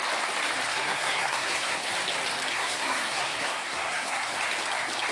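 A roomful of people clapping in steady, continuous applause.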